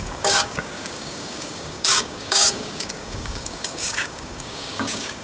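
Metal tongs scraping and clinking against a Muurikka steel griddle pan while stirring vegetables, a handful of short metallic scrapes with two louder ones around the middle, over a faint sizzle of frying.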